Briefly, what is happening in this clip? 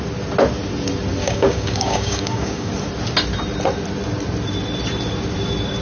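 Oil sizzling gently in a cooking pot, with four or five sharp clinks of kitchen utensils over a steady low hum.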